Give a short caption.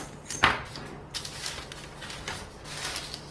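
Paper rustling and tools handled on a workbench.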